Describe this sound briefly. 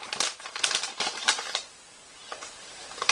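Crinkling and crackling of packaging as a small decorated paper gift bag is opened and its contents handled.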